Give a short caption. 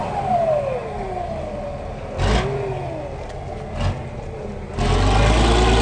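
Diesel engine of an 8x8 trial truck revving up and down repeatedly under load as it drives through deep muddy water, its pitch rising and falling in long sweeps.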